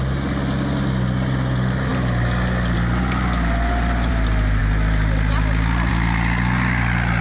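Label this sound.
van engine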